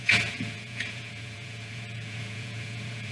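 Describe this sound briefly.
A person quietly eating with closed-mouth chewing over a low steady room hum.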